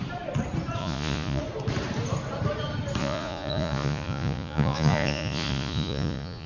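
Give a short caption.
Basketball game play in a large, echoing indoor hall: a basketball bouncing on the hardwood court, with players calling out.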